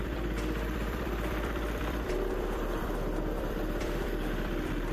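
Power tiller engine running steadily as the tiller is driven over harvested rice straw to thresh the paddy.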